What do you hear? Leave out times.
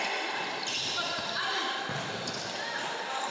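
Futsal being played in a large indoor hall: players shouting and calling to one another over repeated thuds of the ball being kicked and bouncing on the court, all echoing in the hall.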